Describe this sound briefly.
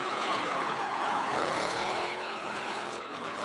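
Cars doing donuts: engines revving up and down again and again over continuous tyre squeal as the rear tyres spin and smoke on the pavement.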